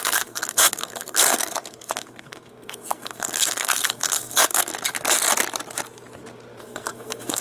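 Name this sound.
foil wrapper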